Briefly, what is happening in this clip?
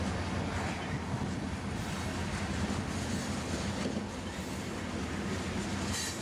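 Loaded coal cars of a long freight train rolling past, with a steady rumble of steel wheels on the rails.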